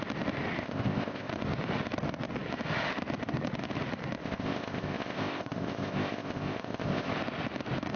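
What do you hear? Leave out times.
Fireworks display.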